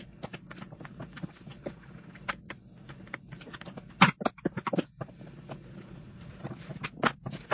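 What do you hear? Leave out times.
Screws being driven by hand into a plastic jump-starter case with a screwdriver: irregular light clicks and knocks from the screwdriver and the plastic housing being handled.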